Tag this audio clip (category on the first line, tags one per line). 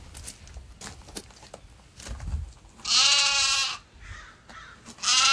Soundscapes > Nature
farming
agriculture
countryside
pasture
country
field
land
farming-land
baby-lamb
farm
rural
agricultural
landscape